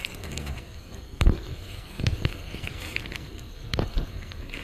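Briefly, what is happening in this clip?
Freshly lit wood-and-grass fire crackling, with a few sharp pops.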